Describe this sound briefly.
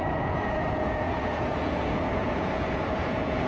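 Cessna 414's twin piston engines and propellers running as it lands and rolls out, their tones sliding down in pitch.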